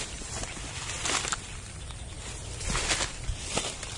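Footsteps and handling in dry fallen banana leaves and undergrowth: rustling with a few irregular crackles.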